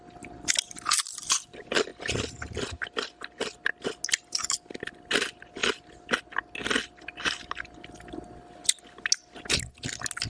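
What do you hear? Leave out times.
Close-miked chewing and crunching of wavy potato chips: a dense, uneven run of sharp, crisp crunches.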